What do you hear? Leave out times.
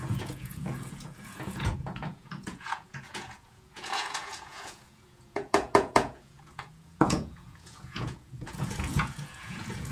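Hand-cranked metal meat grinder grinding walnuts: irregular metal clatter, scraping and knocking as the crank turns.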